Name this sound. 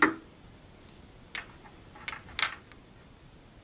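metal parts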